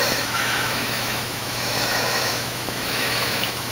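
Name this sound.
breathing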